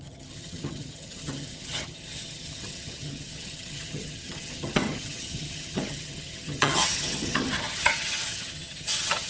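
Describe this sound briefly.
Tapioca crepe cooking in a nonstick frying pan on a gas burner, giving a faint steady sizzle.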